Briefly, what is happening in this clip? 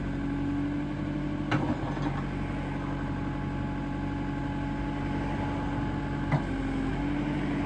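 JCB 3CX backhoe loader's four-cylinder diesel engine running steadily while the backhoe hydraulics are worked, its note dipping and rising slightly as the dig arm moves.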